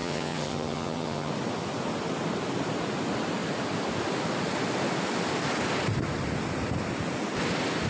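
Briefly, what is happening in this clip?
Surf breaking and washing up a sandy beach: a steady, continuous rush of small waves.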